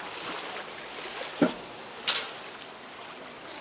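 Muddy floodwater flowing with a steady rushing sound. About one and a half seconds in there is a sharp knock, followed by a shorter click.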